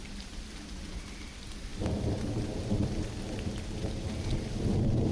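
Field recording of a thunderstorm: steady rain, with a low rumble of thunder setting in about two seconds in and growing louder near the end.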